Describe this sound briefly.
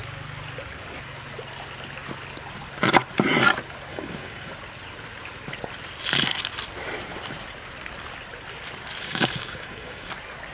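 A large knife chopping fresh chilies on a wooden cutting board.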